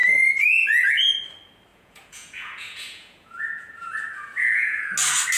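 White-rumped shama (murai batu) singing clear, rising whistled phrases in two bouts with a short pause between. A few harsh noisy notes come near the end. The bird is singing back at a rival male shama it feels challenged by.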